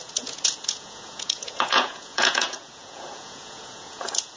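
Beaded necklaces being handled: a few scattered clicks and rustles of beads and packaging, the loudest about two seconds in.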